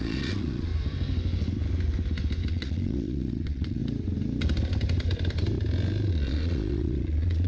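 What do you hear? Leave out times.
Enduro dirt bike engine running while riding a rough trail, with frequent clattering knocks throughout.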